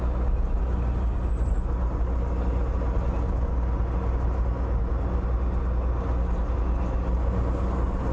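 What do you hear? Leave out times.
Semi-truck diesel engine and road noise heard from inside the cab while driving, a steady low drone.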